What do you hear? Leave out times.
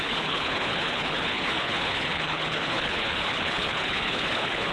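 Loud, steady rushing hiss on the onboard microphone of a flying radio-controlled model airplane, wind and propeller noise, with a faint low hum from its motor that wavers slightly in pitch.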